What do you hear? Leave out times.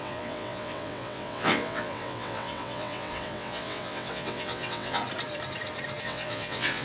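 Wire whisk stirring in a small stainless-steel saucepan, warming rye porridge with oyster juice: a few sharp knocks of utensils on the pans early on.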